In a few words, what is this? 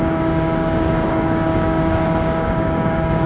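RC plane motor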